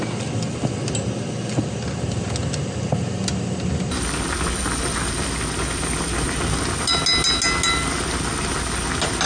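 Ramyeon broth simmering in a metal frying pan while wooden chopsticks stir the noodles. A little past the middle comes a quick run of about five clicks of the chopsticks against the pan, each with a brief ring, and one more tap follows a couple of seconds later.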